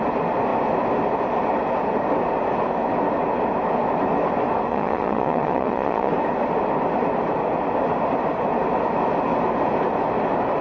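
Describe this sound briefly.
Shin-Keisei 200-series electric train with nose-suspended (tsurikake) traction motors running at a steady speed, heard from the leading car: a continuous drone of motors, gears and wheels on rail, with faint steady whine tones that neither rise nor fall.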